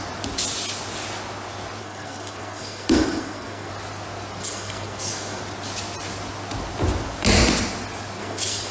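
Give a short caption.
Aikido practice on tatami mats.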